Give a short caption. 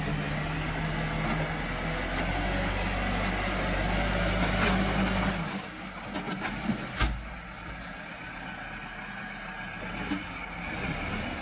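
Diesel engine of an Escorts Digmax backhoe loader running under load as the front bucket pushes soil.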